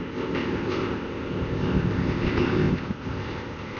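R160A subway train pulling away into the tunnel: a steady low rumble of wheels on rail, with a few faint clicks.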